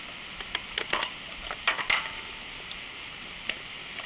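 Sharp clicks and knocks from the plastic air cleaner cover on a Briggs & Stratton Intek I/C 206 engine as it is pressed into place and a screwdriver is put to its screw. There are two pairs of knocks, about a second in and again about two seconds in.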